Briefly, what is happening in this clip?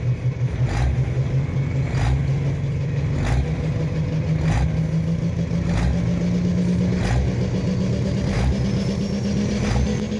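Turbocharged diesel pickup pull truck at full throttle dragging a pulling sled.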